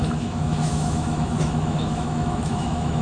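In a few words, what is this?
hum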